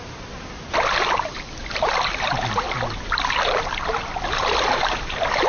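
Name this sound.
wading footsteps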